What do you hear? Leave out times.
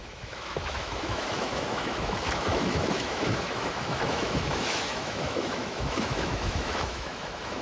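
Dolphins thrashing and splashing in shallow water.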